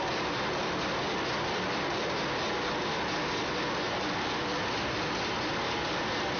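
Vintage Mirrlees diesel engine running steadily, with a fast, even clatter.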